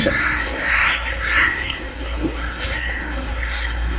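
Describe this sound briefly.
Chickens clucking and birds making short chirping calls.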